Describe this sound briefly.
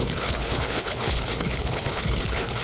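Clear plastic bag crinkling continuously as a spinning reel is handled and unwrapped from it.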